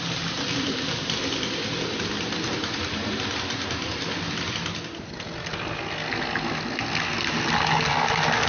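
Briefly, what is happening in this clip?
N-gauge model trains running.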